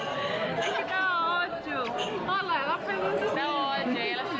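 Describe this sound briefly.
Women's voices laughing and chattering close by, over the murmur of a busy dining room.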